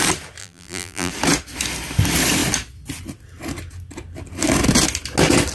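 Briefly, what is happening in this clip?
Packaging being torn open and handled: irregular ripping and crinkling in short bursts with brief pauses.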